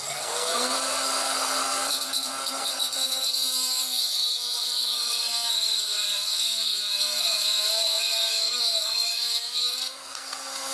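Parkside cordless mini angle grinder spinning up with a rising whine, then cutting through a one-handed bar clamp held in a vise. The cut adds a harsh hiss from about two seconds in, and the motor note wavers and sags under load until about ten seconds in. The tool then runs on freely after a short dip.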